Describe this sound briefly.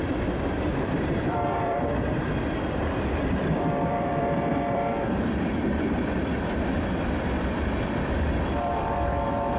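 Norfolk Southern diesel locomotive's multi-chime air horn blowing a series of long and short blasts, typical of a train sounding for a grade crossing.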